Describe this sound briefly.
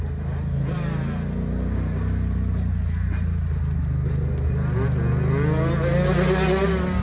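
Two-stroke dirt bike engine revving close by.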